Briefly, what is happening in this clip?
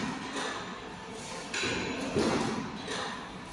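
Steel angle post roll-forming machine running.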